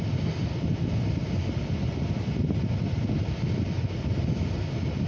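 Steady low vehicle rumble, heard from inside a car.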